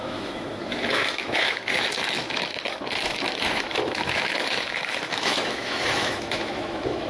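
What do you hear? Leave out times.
Kitchen clatter: a slotted metal spatula stirring and knocking in a black iron kadai of boiling water as the masala powder is mixed in.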